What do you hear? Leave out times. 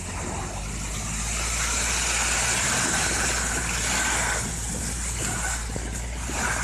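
A big bag sliding over snow as a tractor tows it: a rushing hiss of fabric on snow over the steady low drone of the tractor's engine.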